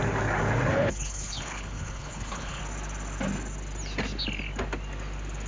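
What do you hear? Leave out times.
Steady high-pitched chirring of grassland insects, with faint scattered bird chirps.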